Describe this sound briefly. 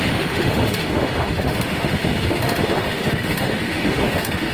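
BTPN petrol tank wagons of a freight train rolling past at speed: a steady rumble of steel wheels on the rails with rapid repeated clacking over the rail joints.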